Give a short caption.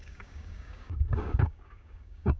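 Stand-up paddleboard paddle strokes: the blade dips and splashes through the water in three clusters of sharp splashes, with calmer stretches between, over a steady low rumble.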